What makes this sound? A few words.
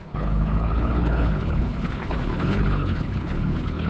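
car engine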